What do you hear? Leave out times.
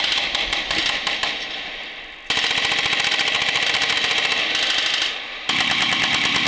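Fully automatic machine-gun fire.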